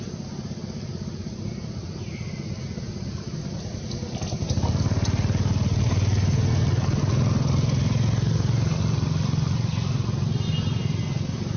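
Motor vehicle engine running nearby, a steady low rumble that grows louder about four seconds in and stays up.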